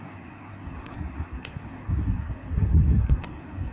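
Hands handling a plastic wristband video recorder: a few sharp clicks as its module is pressed, the loudest about one and a half seconds in, and muffled low handling thumps around two to three seconds in, over a steady background hum.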